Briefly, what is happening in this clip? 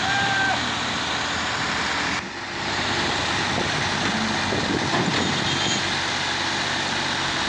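Massey Ferguson 240 tractor's diesel engine running hard under load as the tractor tries to haul a fully loaded water tanker out of mud.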